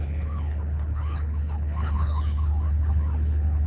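A group of young women talking and calling out over one another in an excited babble, over a steady low hum.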